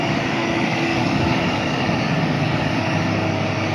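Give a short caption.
Hino truck's diesel engine pulling an LP gas tanker semi-trailer slowly round a hairpin bend: a steady, deep engine drone with a low hum.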